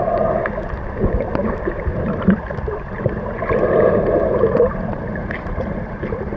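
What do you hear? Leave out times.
Underwater sound from a camera submerged in shallow sea water.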